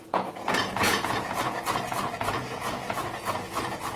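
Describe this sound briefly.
Chef's knife chopping smoked tofu into small dice on a plastic cutting board: quick repeated knife strokes tapping and scraping on the board.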